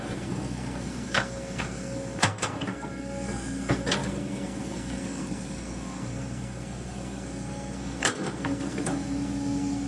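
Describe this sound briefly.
Caterpillar 311 hydraulic excavator's diesel engine running steadily under digging load, with repeated sharp clanks as the steel bucket scrapes and knocks through soil and rocks.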